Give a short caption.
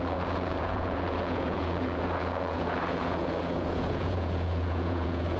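NH90 helicopter hovering low and descending to land, its main rotor and twin turboshaft engines giving a loud, steady hum.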